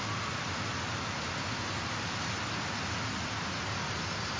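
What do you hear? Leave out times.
Freight train of loaded tank wagons rolling past at steady speed: a loud, even rumble of wheels on rail.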